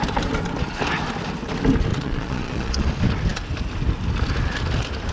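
Wind buffeting an action-camera microphone while a Mongoose Teocali mountain bike rolls fast down a dry dirt and gravel trail, with a steady deep rumble from the tyres and ground and scattered small clicks and rattles from the bike.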